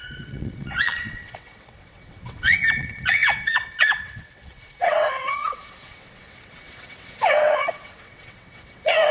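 Hounds giving tongue on a hare's trail: a quick run of short, high yips, then three longer, lower bays about two seconds apart.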